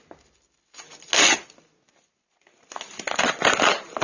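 Yellow plastic courier mailer being slit and torn open: a short rip about one and a half seconds in, then a longer stretch of tearing and crinkling plastic near the end.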